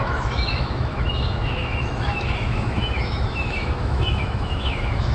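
Small songbirds chirping in the background, many short scattered calls, over a steady low rumble.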